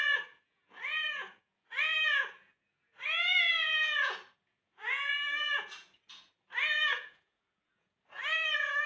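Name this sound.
cat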